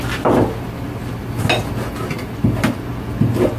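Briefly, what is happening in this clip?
Chinese cleaver slicing rehydrated squid on a cutting board.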